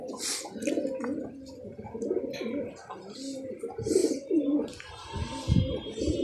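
Domestic pigeons cooing, several birds in a flock with overlapping low, rolling coos.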